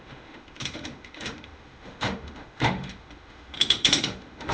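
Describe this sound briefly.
Metal lathe turning a turntable platter: a few scattered clicks and knocks of the part being handled.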